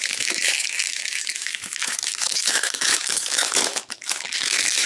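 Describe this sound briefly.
Trading card pack wrappers being torn open and handled, crinkling in repeated bursts with short pauses between them.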